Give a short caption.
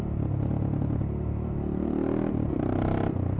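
Honda MSX/Grom 125's single-cylinder four-stroke engine through an aftermarket TYGA Performance exhaust, ridden on the road.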